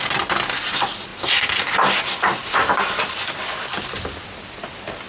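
A page of a hardcover book being turned by hand: the paper rustling and crackling for about four and a half seconds, with a brief swish near the end.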